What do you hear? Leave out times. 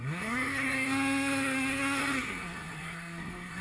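800cc two-stroke mountain snowmobile engine under way.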